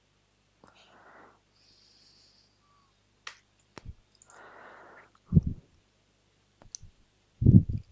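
Mostly quiet room with a few faint, sharp computer-mouse clicks and soft breathy noises. There are two dull, low thumps, one about five and a half seconds in and one at the end.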